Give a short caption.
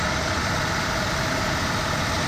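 Diesel engines of large John Deere four-wheel-drive tractors running steadily under load while pushing and packing chopped corn silage with push blades.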